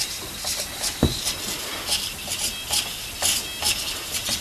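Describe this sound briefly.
Servos of an Align T-Rex 450SE RC helicopter whirring faintly in short chirps as they move under transmitter control.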